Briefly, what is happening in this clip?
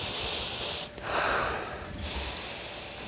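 A man sniffing deeply through his nose while wearing a black disposable face mask, smelling it for odour: three long, hissy breaths in a row.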